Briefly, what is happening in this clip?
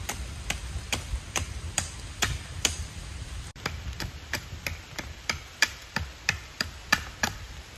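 A knife cutting into a wooden stake.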